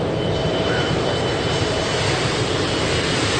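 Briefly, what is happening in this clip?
Embraer E175LR's two CF34 turbofan engines at takeoff thrust as the jet accelerates down the runway past the listener.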